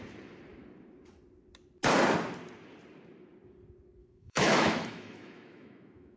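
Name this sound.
rifle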